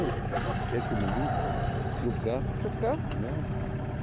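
Off-road vehicle engine idling steadily in the mud, with short snatches of voices over it.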